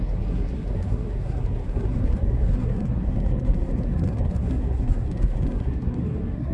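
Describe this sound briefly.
Car engine and tyre noise heard from inside the cabin while driving: a steady low rumble with a faint engine hum.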